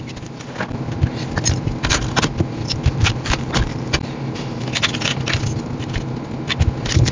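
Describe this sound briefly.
Small metal parts and tools clicking and clinking as hands work on a small RC car chassis while the motor is fitted.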